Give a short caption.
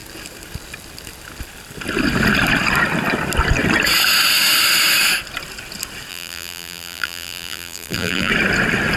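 Scuba diver breathing through a regulator underwater.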